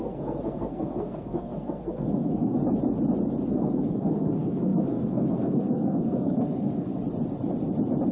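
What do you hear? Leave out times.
Steam train running: a continuous heavy rumble of locomotive and train noise.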